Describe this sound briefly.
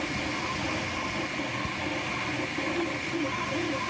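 Flashforge Dreamer 3D printer running mid-print: its stepper motors drive the print head with a shifting, pulsing whine over a steady hiss.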